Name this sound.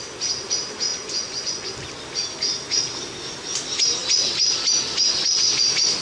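chirping animal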